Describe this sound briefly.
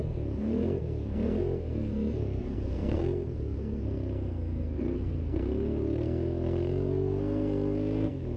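Can-Am Outlander 800 ATV's V-twin engine running hard under racing load. Its pitch climbs and drops again and again as the throttle is worked.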